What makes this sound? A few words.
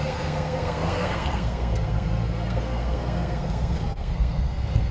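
car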